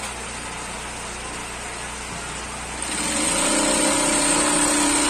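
Electric sewing machine: a steady motor hum, then about three seconds in it runs louder and steadily as it stitches a long seam.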